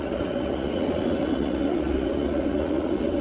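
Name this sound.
rail vehicle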